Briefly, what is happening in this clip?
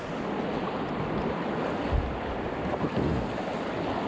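Fast river water rushing steadily around a small inflatable boat in rough water, with low wind buffeting on the microphone.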